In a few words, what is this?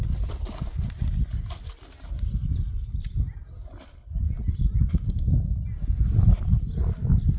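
rooster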